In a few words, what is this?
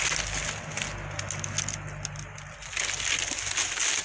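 dry leaves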